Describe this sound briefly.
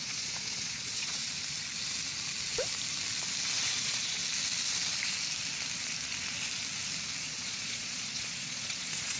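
Frenched lamb rib chops sizzling steadily on a hot cast-iron grill pan.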